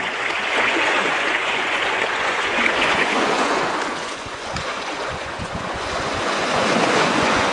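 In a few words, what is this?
sea waves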